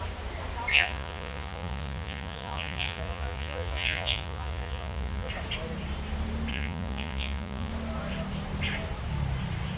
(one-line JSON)
{"title": "山豬溝, Hsiao Liouciou Island - In the woods and caves", "date": "2014-11-01 11:58:00", "description": "Tourists, Sound of the waves, Birds singing, In the woods and caves\nZoom H2n MS +XY", "latitude": "22.34", "longitude": "120.36", "altitude": "10", "timezone": "Asia/Taipei"}